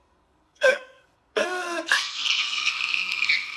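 A man crying and wailing: short sobbing cries, then a long high-pitched wail from about two seconds in that cuts off suddenly at the end.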